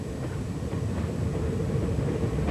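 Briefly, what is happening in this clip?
Freight train of loaded rail wagons rolling past.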